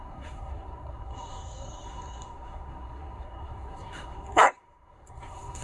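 A dog barks once, a single sharp, loud bark about four and a half seconds in.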